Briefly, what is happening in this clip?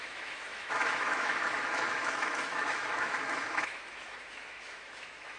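Audience applauding.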